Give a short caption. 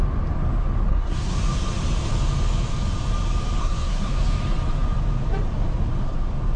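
Damri Royal Class coach running on the highway, heard from inside the cabin: a steady low rumble of engine and road, with a faint whine that slowly shifts in pitch.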